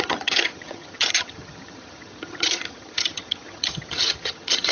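Aguila 1¾-inch 12 gauge minishells being pressed by hand into the DP-12 shotgun's magazine tubes: a series of sharp clicks as shells snap past the magazine catch.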